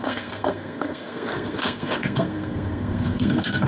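Ratchet wrench and stud-removal tool on a cylinder stud: scattered sharp metallic clicks, with a quick run of clicks near the end, as the tool grips and works the stud loose.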